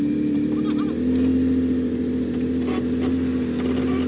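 Nissan Patrol 4WD's engine working at steady revs under load as it climbs a rutted dirt track, its pitch dipping slightly about a second in.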